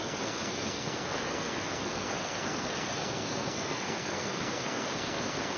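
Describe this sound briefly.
Gas-air blast burner of a glass-blowing lathe running steadily, its flame playing on a turning glass tube: an even, loud rushing hiss with a sharper high hiss on top.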